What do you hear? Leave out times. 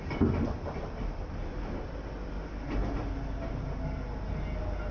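Iga Railway electric train, an ex-Tokyu car, heard from inside the car as it runs along the line.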